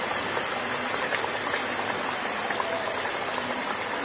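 Hollowed potato halves deep-frying in hot oil: a steady sizzle with fine crackling.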